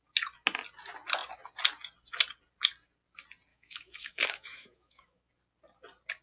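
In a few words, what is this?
chewing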